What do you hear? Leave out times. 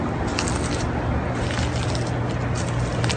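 Scattered light rustles and clicks of footsteps on wood-chip mulch over a steady low hum.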